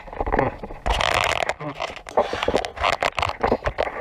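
Scraping and light knocking of handling: a plasma torch being moved against a steel straightedge guide clamped to a quarter-inch steel plate, in a string of irregular clicks and scrapes.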